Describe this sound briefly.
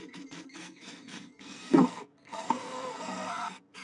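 Small electric motors and plastic gears of a toy building-block robot car whirring steadily as it drives and climbs, broken by a few abrupt gaps and choppy stretches. A sharp knock.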